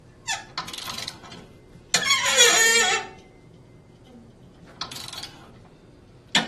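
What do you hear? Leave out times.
Torque wrench ratcheting in short strokes on a 9/16-inch socket as the impeller's center bolt is tightened toward 50 foot-pounds. There are a few separate bursts.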